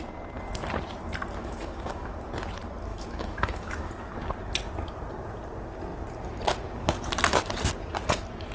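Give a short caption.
A person chewing and smacking through a mouthful of fried flat rice noodles with beef.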